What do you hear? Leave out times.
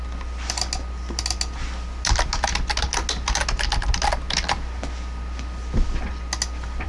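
Typing on a computer keyboard: three runs of fast keystrokes separated by pauses, with scattered single key presses between.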